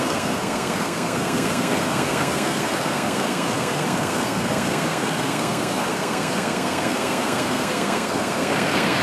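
Steady rush of water pouring and churning through a concrete canal, a little louder and brighter about eight and a half seconds in.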